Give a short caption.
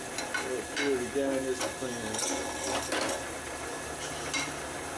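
Benchtop drill press running and drilling through welded metal, its motor humming steadily while the bit cuts.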